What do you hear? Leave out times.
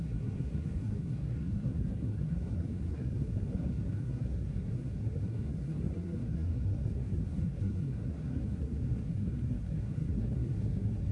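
Inside an airliner cabin in flight: the jet engines and airflow make a steady low rumble, with a faint steady hum above it.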